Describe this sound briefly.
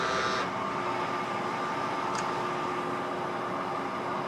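Metal shaper running.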